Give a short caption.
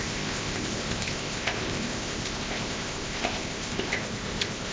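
Steady rain falling.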